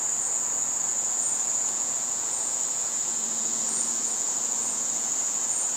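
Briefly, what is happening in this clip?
Steady, high-pitched chorus of insects trilling without a break, with a few short chirps scattered through it.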